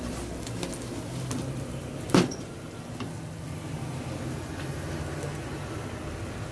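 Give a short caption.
Egg frying in oil in a pan and being stirred with a wooden spatula, with a few sharp clicks.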